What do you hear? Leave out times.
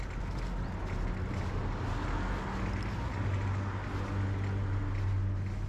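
City street traffic: cars and heavier vehicles such as buses and trucks passing and running, a steady wash of engine and tyre noise.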